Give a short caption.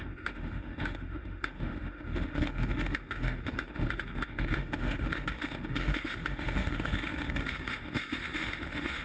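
Steel runners of a 1939 bobsleigh running over the ice of a bob track at speed.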